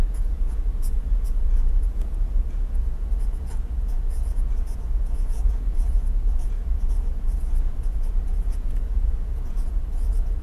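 Pen writing on paper: short, irregular scratching strokes, over a steady low hum.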